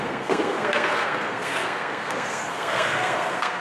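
Ice hockey play: skate blades scraping across the ice, with sharp clacks of stick and puck, one about half a second in and another near the end.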